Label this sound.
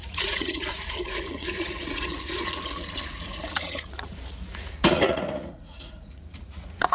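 pouring water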